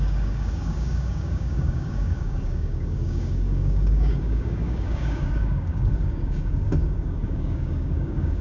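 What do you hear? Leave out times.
Low, steady rumble of a road vehicle on the move.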